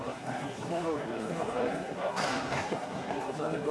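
Several people talking at once, indistinct chatter, with a brief sharp noise a little past halfway through.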